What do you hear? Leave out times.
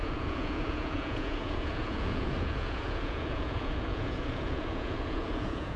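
Steady wind rush on a handlebar-mounted GoPro's microphone over the hum of a Scott Scale mountain bike's tyres rolling on asphalt.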